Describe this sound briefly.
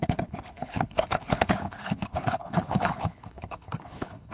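Handling of a cardboard trading-card box and its plastic wrap as a graded card slab is pulled out: irregular crinkles, taps and clicks.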